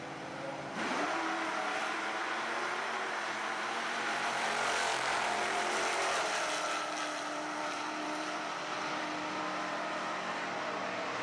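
Two 1960s Super Stock drag cars idling at the starting line, then launching about a second in at full throttle. Their big-block V8 engines rev hard as the cars run off down the strip.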